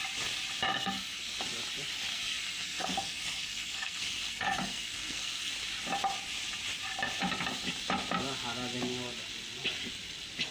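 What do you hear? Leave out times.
Chicken strips and cashews in masala sizzling in a non-stick frying pan while a wooden spatula stirs and scrapes them. The spatula knocks against the pan several times over the steady sizzle.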